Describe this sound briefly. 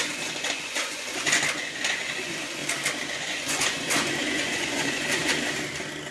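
Electric hand mixer running steadily, its beaters whipping melted butter in a glass bowl for buttercream frosting, with scattered clicks of the beaters against the bowl.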